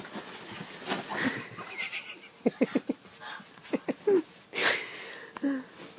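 A small dog gives short, high whimpering yelps: a quick run of four about halfway through, then a couple of single cries. Between them come short hissing squirts from a spray bottle, the dog being scared of the bottle.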